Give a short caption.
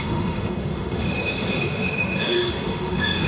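Freight train of steel hopper cars rolling past.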